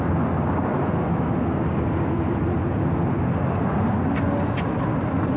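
Steady low rumble of road traffic, with a few faint clicks about two-thirds of the way through.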